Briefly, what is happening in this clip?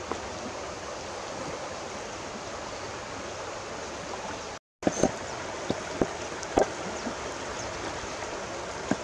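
Steady rush of a shallow, rocky river.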